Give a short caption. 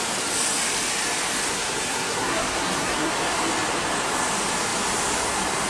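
Kintetsu Urban Liner electric limited express trains running past: a steady loud rumble of steel wheels on rail.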